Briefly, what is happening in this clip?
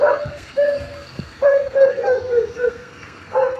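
An animal calling.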